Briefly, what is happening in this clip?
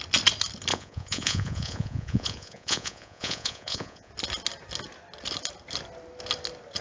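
Footsteps of people walking on an asphalt lane: a quick, irregular run of sharp scuffing clicks.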